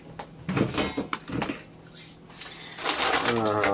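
Plastic grocery bags rustling with light clicks as ingredients are handled on a kitchen counter, then a man's drawn-out voice, the loudest sound, for the last second.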